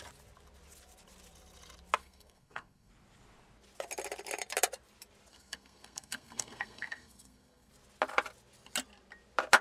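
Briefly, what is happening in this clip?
Metal parts of a Galileo Rockwell hardness tester being dismantled by hand: scattered metal clinks, knocks and scrapes, with a few longer scraping spells, as the handwheel is spun off the threaded elevating screw.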